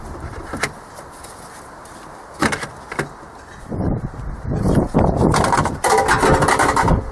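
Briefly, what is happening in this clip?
Gloved hands wrestling a plastic boost pipe and its ducting into place in a van's engine bay.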